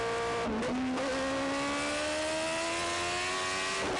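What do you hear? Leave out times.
Kawasaki ZX-10R's inline-four engine accelerating hard on the freeway.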